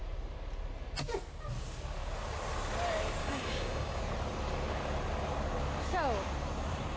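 Semi truck's diesel engine idling with a steady low rumble, and a sharp click about a second in as the cab door is opened.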